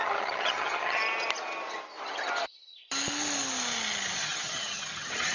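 Electric drill boring a hole in wood. The motor whine rises and falls in pitch as it bites, cuts out briefly about halfway, then comes back lower and slowing.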